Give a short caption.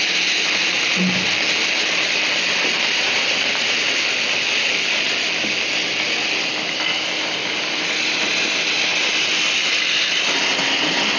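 Many small wheeled swarm robots driving about at once, their little gear motors making a steady, high-pitched whirring hiss.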